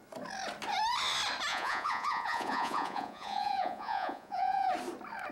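Green parrot calling and chattering: a quick run of short pitched whistles and squawks, many rising and falling, with a harsher squawk about a second in.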